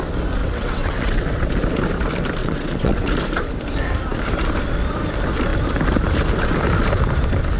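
Steady rolling noise of an electric mountain bike ridden over a wet, leaf-covered dirt trail, with wind rumbling on the camera microphone.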